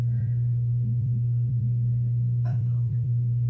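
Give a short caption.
A steady low electrical hum, with a couple of faint clicks.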